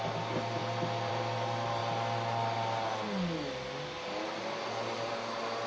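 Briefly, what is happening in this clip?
Vacuum cleaner motor running steadily.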